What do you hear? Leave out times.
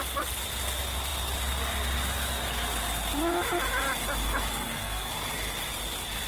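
A broody hen clucking in four short bursts, the low warning clucks of a hen guarding the egg beneath her.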